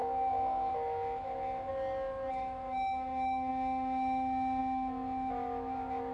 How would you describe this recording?
At the temporary sound park exhibition with installation works of students as part of the Fortress Hill project. Here the sound of a work realized by Ana Maria Huluban and the silent chamber group, coming out of one the concrete tubes that are settled all over the hill park area. Soundmap Fortress Hill//: Cetatuia - topographic field recordings, sound art installations and social ambiences